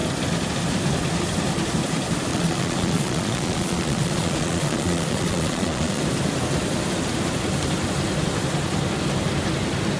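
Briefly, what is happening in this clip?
Massey Harris 726 combine harvester at work, its engine and threshing machinery running together in a steady, loud mechanical din with a constant low hum.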